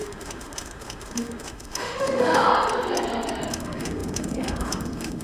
bonifazius, bürknerstr. - wecker / alarm clock ensemble
06.02.2009 11:30 ensemble aus ca. 10 weckern, kleiner junge spielt, gäste im hintergrund / about 10 alarm clocks ticking, little boy plays the electric piano, guests in the background